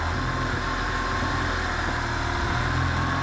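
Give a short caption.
BMW R 1200 GS boxer twin engine running on the move, its pitch rising as the throttle opens and falling as it closes again, several times through a series of bends, over a steady rush of wind.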